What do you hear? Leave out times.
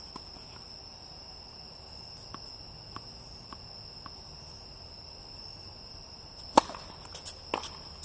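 Tennis rallies on an outdoor hard court: sharp pops of racket strikes and ball bounces in three bursts, with footsteps on the court between shots. Under them runs a steady high-pitched drone of night insects such as crickets.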